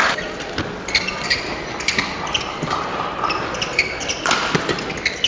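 Badminton doubles rally: rackets striking the shuttlecock in sharp clicks, mixed with short high squeaks of players' shoes on the court mat. The hardest hit comes about four seconds in.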